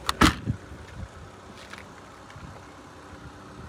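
A car tailgate being shut: a click, then a loud thump about half a second in, followed by a few lighter knocks, over a steady low background hum.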